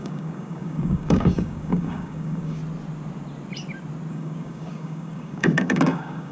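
Knocks and clatter of handling against the hard plastic hull of a fishing kayak while a small bass is dealt with: a short burst about a second in, and a longer cluster of several knocks near the end. A bird chirps faintly once in between.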